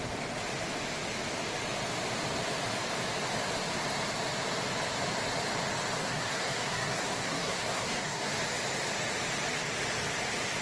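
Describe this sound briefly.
Steady rushing of a shallow, stony river, an even hiss of flowing water without breaks.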